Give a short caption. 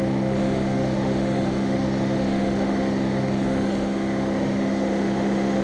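Light aircraft's piston engine and propeller, heard from outside on the wing.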